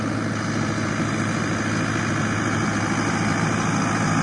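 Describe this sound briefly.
Tractor engine running at a steady speed while it drives a rear-mounted Vicon spreader broadcasting seed, getting gradually louder as the tractor comes closer.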